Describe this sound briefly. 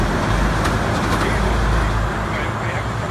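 Highway traffic: truck and car engines running.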